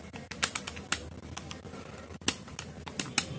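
Buttons being pressed on a Casio handheld calculator: a string of light, sharp clicks at an uneven pace, several in quick clusters.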